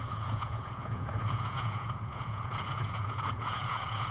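Sailboat under way: a steady rushing of wind and water past the hull, with wind buffeting the onboard camera's microphone in an uneven low rumble.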